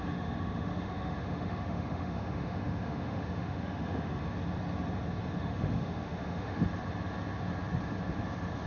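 An engine running steadily at idle, a low even hum, with a few light knocks in the second half.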